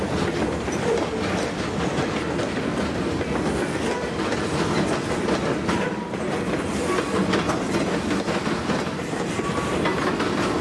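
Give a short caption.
Freight train of covered hoppers and boxcars rolling past close by. Steel wheels run on the rail in a loud, steady rumble, with rapid clicking from the wheels.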